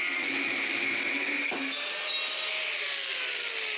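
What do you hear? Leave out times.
Angle grinder with a cutting disc cutting steel bar, its motor running at a steady pitch.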